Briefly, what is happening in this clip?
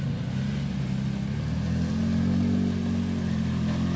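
Can-Am ATV engine revving hard as the quad ploughs through deep mud, the revs rising and falling repeatedly.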